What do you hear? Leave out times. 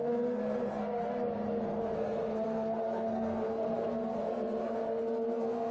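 Ferrari 599XX Evo and FXX race cars' V12 engines running at low, steady revs as they roll slowly in a line.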